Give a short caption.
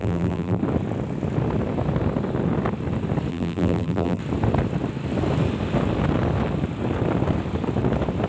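Steady rush of wind buffeting a phone microphone on a moving motorcycle, mixed with the engine and road noise.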